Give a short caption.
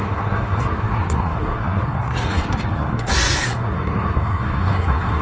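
Steady low rumble and hum of a Lennox rooftop HVAC unit running.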